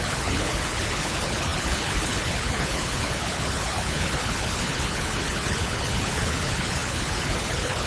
Pretorialaan, Rotterdam, Netherlands - Markt Afrikaanderplein
Wednesday´s market. Recorded with binaural Soundman mics
29 December 2021, 14:00